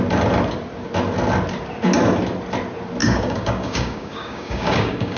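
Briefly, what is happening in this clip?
Rubbing and handling sounds as a rubber fuel hose is pushed and worked down over a fitting on an auxiliary fuel tank.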